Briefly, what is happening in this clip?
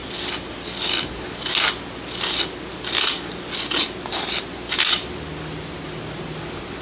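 Freeze-dried strawberry powder being scraped out of a small stone bowl with a utensil and dropped into melted white chocolate.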